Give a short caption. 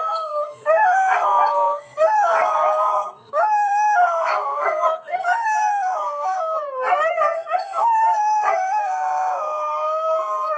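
Siberian husky howling loudly in long, wavering, up-and-down howls, broken by short pauses for breath. This is her answer to howling played back to her.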